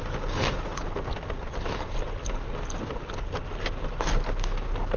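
Close-up eating sounds: chewing and a plastic fork clicking and scraping in a styrofoam takeout container, heard as scattered irregular clicks over a steady low hum.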